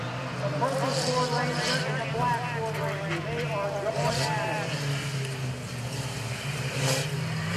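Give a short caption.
Compact pickup race trucks' engines revving under hard acceleration, the pitch rising and falling over and over as they race around the track.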